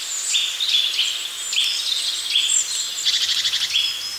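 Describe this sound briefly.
Small birds chirping and calling: a continual scatter of short, high-pitched chirps and trills.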